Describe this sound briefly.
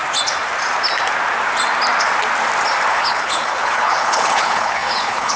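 Songbirds chirping over a steady background rush.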